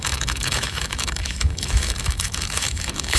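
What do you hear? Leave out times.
Brussels sprout plant's leaves rustling and crinkling as hands handle the stalk.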